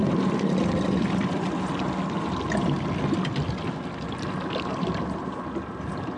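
Water trickling and splashing against a boat's hull, over a steady low hum, slowly getting quieter.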